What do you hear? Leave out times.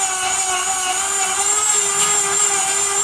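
A small high-speed electric power tool running continuously, its whine dipping and rising in pitch as the work loads and frees the motor.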